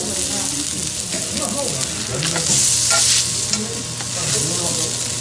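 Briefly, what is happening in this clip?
Cubes of wagyu beef searing on a hot steel teppanyaki griddle, with a steady sizzle and the steel fork and spatula scraping the plate.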